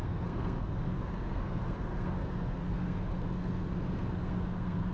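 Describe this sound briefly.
Inside the cabin of a 2018 Toyota Corolla 1.6-litre with CVT at about 160 km/h: a steady engine drone at one unchanging pitch, the CVT holding the revs while it is pushed for more speed, over loud tyre and road noise.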